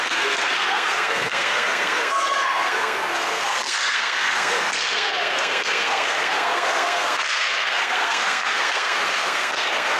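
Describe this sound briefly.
Ice hockey play heard at rinkside.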